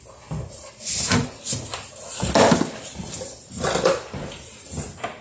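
Wire strippers working a short ground wire, with rustling and small clicks of wire and tool handling and one sharp snap about two and a half seconds in.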